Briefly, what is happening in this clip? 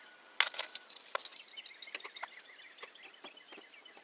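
Tape being peeled off the front roof seam of an RV's cab-over bunk: irregular crackling rips and sharp clicks, coming in short runs, some of them quick rattling strings.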